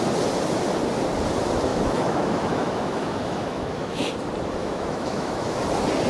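Ocean surf breaking on the beach: a steady wash of waves that swells and eases.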